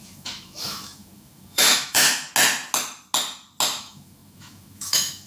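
Metal spoon knocking against a ceramic bowl while mashing avocado: a run of sharp clinks, about two to three a second, starting about one and a half seconds in, with a short pause near the end before they resume.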